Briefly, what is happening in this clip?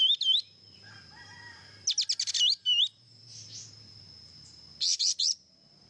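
Bird-training mix of songbird sounds.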